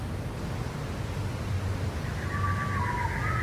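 Insects chirping in a rapid trill that fades out at the start and comes back about two-thirds of the way through, over a steady background hiss and low hum. A few short whistled notes join near the end, one of them falling in pitch.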